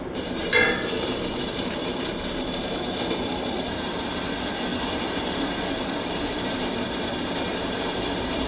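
A single sharp clink about half a second in, then a pot steaming on the stove: a steady hiss that slowly grows louder.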